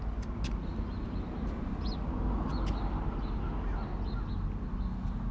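Steady low hum with small bird chirps several times and scattered sharp clicks.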